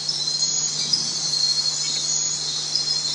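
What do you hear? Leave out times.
Dense chorus of crickets and other insects, a steady high-pitched trilling, over a low steady hum.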